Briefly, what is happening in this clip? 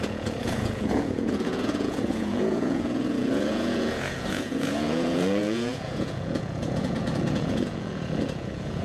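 Yamaha two-stroke enduro dirt bike engine running under throttle on a rough trail, its pitch rising and falling continuously as the rider works the throttle.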